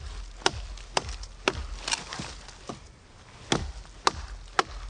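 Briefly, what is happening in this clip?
Reapr Tac Bowie knife, a 7-inch stainless steel blade, chopping into a pine log.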